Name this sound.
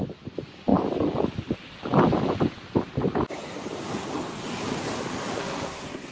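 ocean waves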